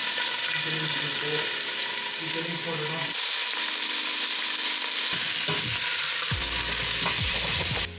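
Sliced sausage sizzling in hot oil in a stainless steel pot while being stirred. The sizzle gets louder about a third of the way in and drops off sharply near the end.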